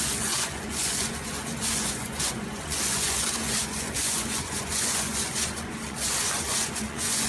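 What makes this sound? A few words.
plastic bag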